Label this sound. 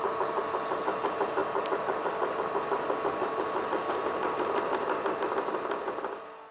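hydraulic pump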